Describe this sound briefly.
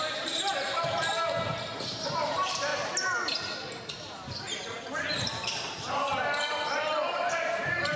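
Indoor basketball game: players and onlookers shouting and calling out, with a basketball bouncing on the hardwood court, echoing in a large gym hall.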